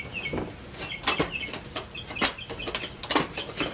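Thin sheet-metal trailer siding being bent back and forth by hand, giving irregular crackles and pops as it fatigues and tears along a knife-scored line.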